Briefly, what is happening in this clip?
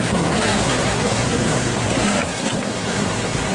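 Boat engine running steadily at low speed, a constant low hum under the rush of wind and water.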